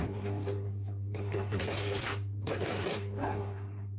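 Kitchen utensils clicking and clattering as someone rummages for something in a drawer or cupboard, in several short clusters, over a steady low hum.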